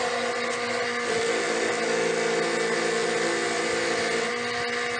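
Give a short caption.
Lathe motor running steadily with buffing wheels spinning on the spindle while an Alumilite pen tube is buffed against them.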